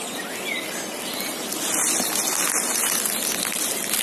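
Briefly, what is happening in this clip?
Birds singing in a pine forest: faint, scattered short chirps and trilled phrases from several birds.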